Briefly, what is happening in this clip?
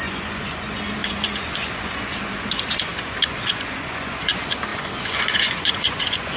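Light clicks and taps from a Tomica die-cast toy car being turned over in the fingers, coming irregularly.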